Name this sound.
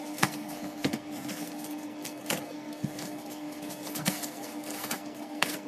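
packing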